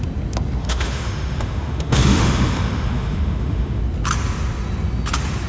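Honor guards' rifle drill with M1 Garand rifles: a series of sharp cracks about a second apart as hands slap and catch the rifles. The loudest comes about two seconds in and echoes off the stone walls of the hall.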